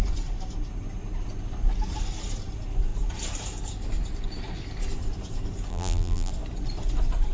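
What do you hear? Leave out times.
Airbus A330 cabin noise while taxiing: a steady low rumble from the rolling aircraft, with brief creaks and rattles from the cabin several times.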